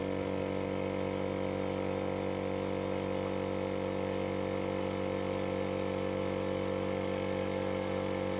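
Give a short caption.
Secondhand direct-drive piston air compressor with a 2.5 hp electric motor running steadily under load, pumping its 40-litre tank up from empty.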